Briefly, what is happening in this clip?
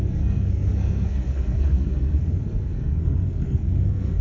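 Jeep Grand Cherokee WJ driving a rough gravel trail: the engine runs under the rumble of tyres and suspension, its note rising and falling a couple of times.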